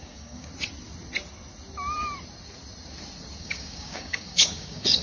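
Baby macaque giving one short squeaking call that rises and falls in pitch, about one and a half seconds in. A few sharp clicks come through around it, the loudest near the end.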